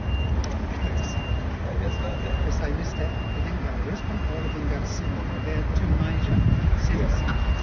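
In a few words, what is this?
reversing alarm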